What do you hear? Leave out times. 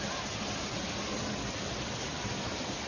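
Steady rush of a waterfall pouring into a pool.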